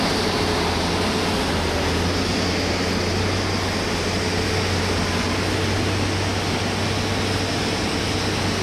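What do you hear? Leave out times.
Sawmill machinery running steadily: a continuous mechanical drone with a steady low hum and a faint whine, unchanging throughout.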